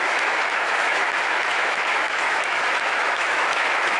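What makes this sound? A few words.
applause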